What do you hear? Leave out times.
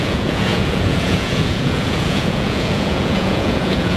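Freight train of autorack cars rolling past: a steady rumble of steel wheels on rail with clicking over the rail joints.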